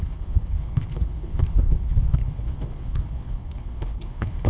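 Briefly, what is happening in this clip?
Football being juggled in keepy-ups.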